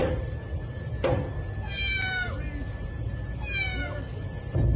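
Cat meowing twice, each a falling call, with a sharp click about a second in and a low thump near the end.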